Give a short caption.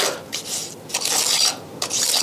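Steel pointing trowel scraping bastard mortar off a metal hawk and pressing it into a brick joint.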